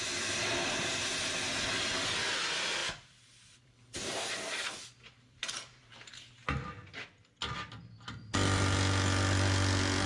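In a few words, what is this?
cutting torch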